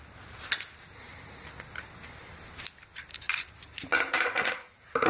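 A metal washer being pried off a molded plastic knob with a screwdriver: a few light metal clicks, then a busier run of clinks and clatter in the second half as the washer and the screwdriver are put down on the plywood bench.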